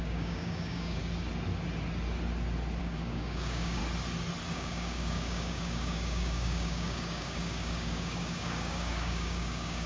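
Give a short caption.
Brother TC-324N CNC vertical machining center running, with a steady low machine hum.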